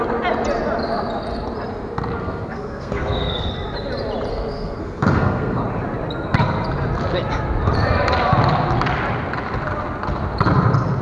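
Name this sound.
volleyball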